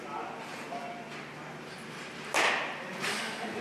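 A baseball bat striking a pitched ball in a batting cage: one sharp crack a little over halfway through, followed by a fainter knock less than a second later.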